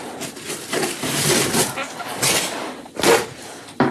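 Paper towel rustling as it is handled, with one brief louder sound about three seconds in.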